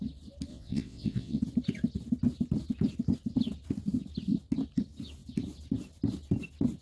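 Handheld wooden dough roller in a wire frame pushed quickly back and forth over pita dough on a wooden board, knocking and rattling against the board several times a second.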